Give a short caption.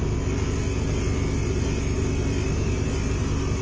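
Corded electric pet clipper with a 5FC blade running steadily, shaving a Persian cat's long white coat.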